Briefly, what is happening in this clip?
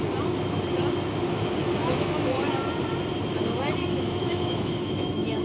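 Siemens/Matra VAL 208 rubber-tyred automated metro running between stations, heard from inside the car.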